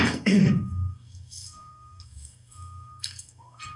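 A person clearing their throat in two short bursts. After that there is quiet room tone with a faint click about three seconds in.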